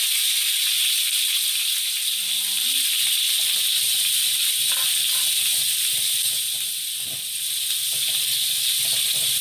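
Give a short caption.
Sliced onion and garlic tipped into hot oil in a wok set off a sudden loud sizzle, which goes on steadily as they fry. A wooden spatula stirs them, with light scrapes and knocks against the pan.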